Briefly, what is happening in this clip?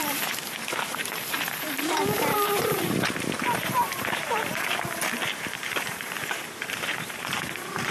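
Footsteps and small bike tyres crunching on gravel, a rapid, irregular patter of crunches as a child pushes a balance bike along.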